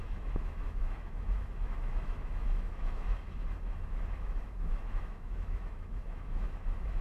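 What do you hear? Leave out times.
Wind buffeting the microphone in gusts over the steady rush of a moving boat's churning wake.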